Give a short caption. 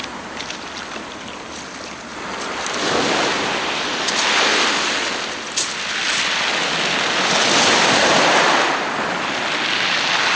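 Small waves breaking and washing up a pebble beach.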